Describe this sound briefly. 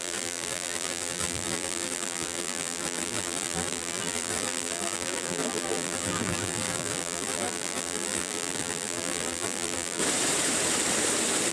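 Muddy water pouring steadily through a breach in a small earth-and-brick dam and cascading down a gravel bank.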